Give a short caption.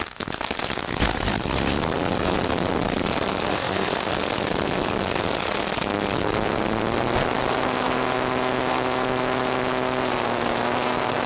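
Model aircraft's motor and propeller running in flight, heard over rushing air.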